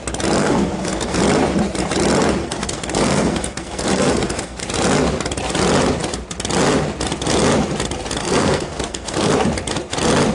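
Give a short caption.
Rear-mounted supercharged 426 Hemi in a 1969 Plymouth Barracuda drag car being started.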